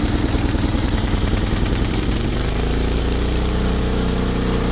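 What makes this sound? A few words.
snowblower engine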